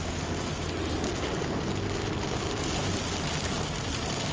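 Heard from inside the cab, a four-wheel drive's engine runs with a steady low hum, over a constant hiss of rain and tyres in the floodwater covering the road.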